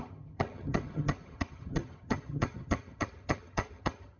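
Claw hammer driving a U-nail through welded-wire poultry netting into a wooden 2x3 frame. About a dozen sharp strikes come at roughly three a second and stop shortly before the end.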